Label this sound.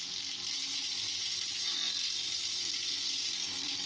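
jointer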